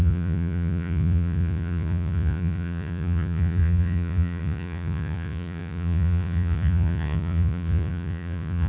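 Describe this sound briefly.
Car driving on a dirt road, heard from inside the cabin: a steady low rumble of engine and tyres.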